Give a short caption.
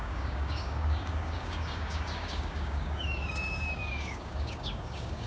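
Outdoor ambience with a steady low rumble.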